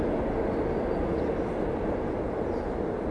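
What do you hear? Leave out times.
Steady rumbling background noise with a low hum, starting abruptly and holding even.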